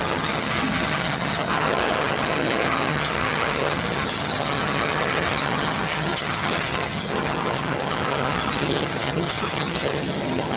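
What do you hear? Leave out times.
Vertical form-fill-seal packing machine running: steady, dense mechanical noise with scattered clicks.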